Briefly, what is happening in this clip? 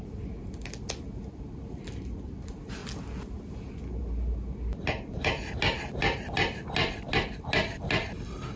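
Hands preparing avocado toast on a wooden board.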